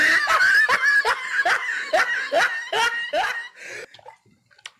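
Loud laughter: a string of short, rhythmic laughs, about two or three a second, dying away about four seconds in.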